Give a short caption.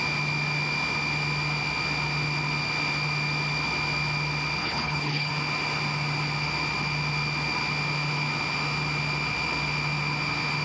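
Cabin noise of a Tupolev Tu-134B-3 airliner in flight: the steady roar and whine of its two rear-mounted Soloviev D-30 turbofan engines.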